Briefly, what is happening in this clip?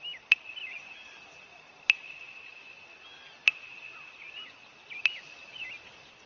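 Wild turkeys calling.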